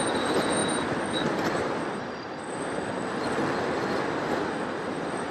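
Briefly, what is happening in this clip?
Wind and propeller noise picked up by an FPV aircraft's onboard camera in flight: an uneven rushing that swells and fades, under a thin, steady high whine.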